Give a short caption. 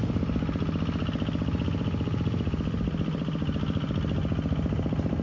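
Single-cylinder diesel engine of a Cambodian two-wheel walking tractor (koyun) running steadily under load as it pulls a trailer along a rutted dirt track, with a fast knocking beat and an occasional clatter from the rig.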